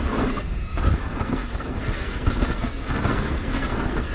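Mountain bike running fast down a dirt trail: tyres rolling and the bike rattling steadily, with wind rumble on the microphone and a heavier knock about a second in.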